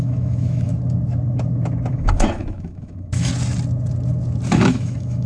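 Refrigerator with a steady low hum, seen from a camera inside it, with clicks and rattles as things inside are handled. A sharp clunk comes about two seconds in and another knock about four and a half seconds in.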